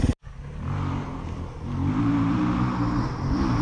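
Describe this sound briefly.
Yamaha enduro dirt bike engine ridden hard on a rough trail, its revs rising and falling constantly with the throttle.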